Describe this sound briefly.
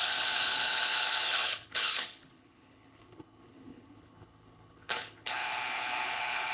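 Electric drill boring a hole through an aluminum mount in stops and starts. A few short trigger blips come first.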